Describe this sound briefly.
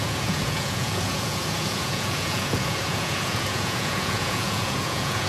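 Stir-fried vegetables and bean sprouts sizzling steadily in hot oil in a pan as they are stirred and heated through.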